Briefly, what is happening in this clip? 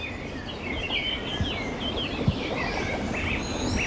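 Small songbirds chirping and twittering in many short, overlapping calls over a steady outdoor background hiss.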